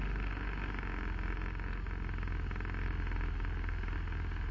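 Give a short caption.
Off-road vehicle engine running under throttle over a rough dirt trail, with a heavy low rumble from the ride.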